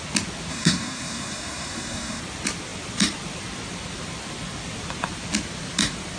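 Sharp mechanical clicks in pairs, a softer click followed about half a second later by a louder one, the pair repeating roughly every two and a half seconds, over faint room hiss.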